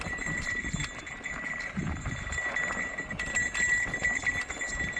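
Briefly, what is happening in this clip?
Mountain bike rolling fast down a rocky dirt singletrack: a continuous clatter and rattle of the bike and tyres over stones, with wind rushing over the mic and a steady high whine throughout.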